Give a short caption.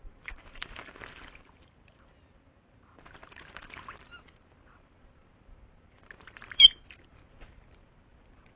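Jays bathing in a shallow water hole.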